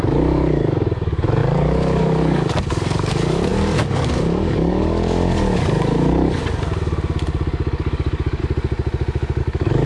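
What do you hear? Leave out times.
FPV racing quadcopter's motors and propellers buzzing steadily.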